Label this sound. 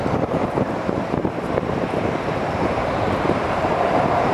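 train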